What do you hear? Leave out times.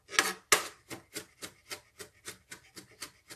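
Chef's knife mincing garlic on a plastic cutting board.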